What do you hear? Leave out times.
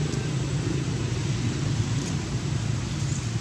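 A steady low rumble, unbroken and fairly loud throughout.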